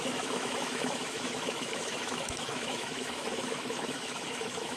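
Shallow stream running over stones: a steady babble of flowing water, with two brief clicks close together about two and a half seconds in.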